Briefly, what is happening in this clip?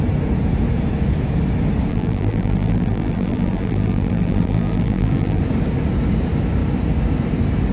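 Steady cabin noise inside an Airbus A320 on final approach: the low rush of engines and airflow, with a few faint steady whining tones above it.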